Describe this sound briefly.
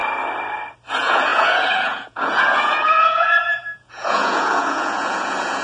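A person voicing a monster's roar with the mouth.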